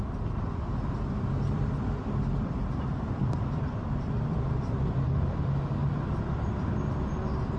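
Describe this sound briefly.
Road noise of a car driving in city traffic: a steady low rumble of tyres and engine.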